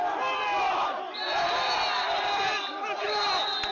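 A group of men shouting and yelling over one another while cheering on a tug-of-war. A high, steady shrill note cuts in about one and a half seconds in, holds for over a second, and comes back briefly near the end.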